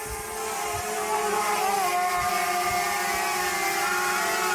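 Small quadcopter drone (DJI Mavic Mini) with propeller guards hovering: a steady, multi-tone propeller whine that wavers in pitch as the motors adjust, growing a little louder about one and a half seconds in.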